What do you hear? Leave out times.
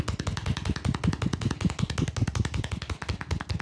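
Percussion massage (tapotement): hands striking a bare back in rapid, fast-repeating slaps and chops.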